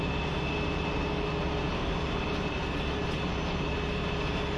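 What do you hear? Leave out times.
Wright StreetLite DF single-deck bus under way, heard from the rear seats: its diesel engine drones steadily under a constant low rumble of road and tyre noise, with a steady hum and no gear changes or sudden events.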